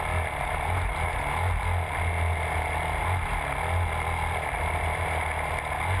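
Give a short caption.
Yamaha YZ250F four-stroke single-cylinder dirt bike engine under way, its note rising and falling as the throttle is worked, heard close up from a camera mounted on the bike, with a steady rush of noise over it.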